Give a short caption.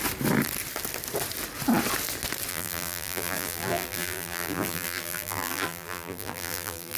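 Black plastic shipping wrap and packing tape being handled and pulled open, crinkling and tearing in irregular crackles and rustles.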